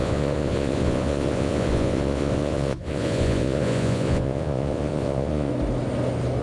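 Floodwater of a swollen river rushing past in a steady roar, with wind buffeting the microphone. The sound breaks briefly twice, about three seconds in and near the end, and after the first break a low steady hum runs under the water.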